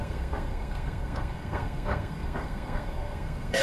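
Cabin sound of a British Rail Class 317 electric multiple unit on the move: a steady low rumble with a few faint clicks. A sudden, short, loud burst of noise comes near the end.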